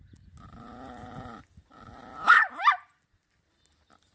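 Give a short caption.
A small poodle-type dog barking.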